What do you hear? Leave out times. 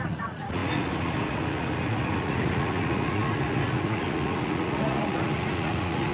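Busy market street ambience: many people talking, with the steady hum of vehicle engines running.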